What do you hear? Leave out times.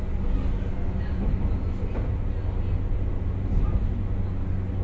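Interior running noise of a JR 107 series electric train (MT54 traction motors, 15:84 gearing), heard from a seat in the lead car as it slows toward its stop.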